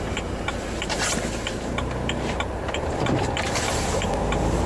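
Inside a BMW's cabin at low speed, the turn-signal indicator ticks evenly at about three ticks a second over the low rumble of the engine and road, which grows stronger near the end as the car picks up speed. There is a single knock about three seconds in.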